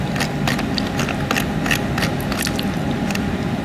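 Light, irregular clicks and taps of a laptop keyboard and mouse, about a dozen spread over a few seconds, over a steady hum.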